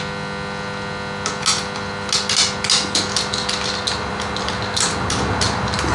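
Plastic GoPro handlebar mount being clipped and clamped onto a rifle scope tube: a run of light clicks and taps starting about one and a half seconds in, over a faint steady hum.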